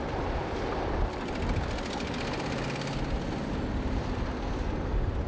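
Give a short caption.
Crawler bulldozer's diesel engine running steadily under load as it pushes rock and earth, with scattered knocks and clanks from the tracks and blade.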